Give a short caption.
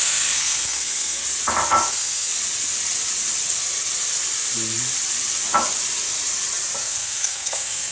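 Pork pieces sizzling as they fry in garlic oil in a wok.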